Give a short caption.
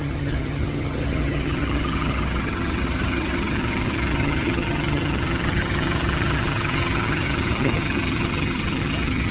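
Diesel engine of an Alexander Dennis Enviro200 single-decker bus running steadily at a stop.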